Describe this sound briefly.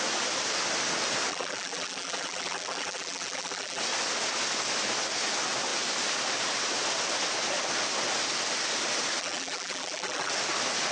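Heavy downpour of rain and hail falling on a yard, a loud, steady, unbroken hiss.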